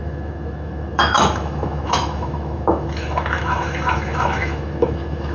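A metal spoon clinks against a glass mixing bowl a few times. It then stirs and scrapes through flour and wet ingredients for about two seconds.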